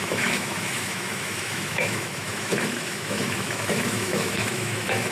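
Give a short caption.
Chicken pieces and whisked yogurt sizzling in hot oil in an iron karahi, with a wooden spoon stirring and scraping the pan in scattered clicks.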